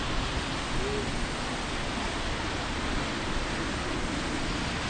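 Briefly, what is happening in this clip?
Street traffic on a wet road: a steady rush of noise.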